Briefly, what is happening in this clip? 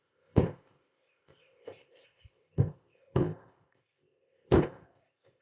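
Heavy cleaver chopping raw meat and bone on a thick wooden chopping block.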